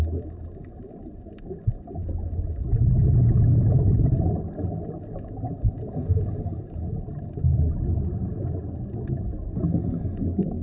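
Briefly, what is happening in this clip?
Scuba diver's exhaled regulator bubbles heard underwater through a camera housing: a muffled low rumbling that swells into louder surges several times.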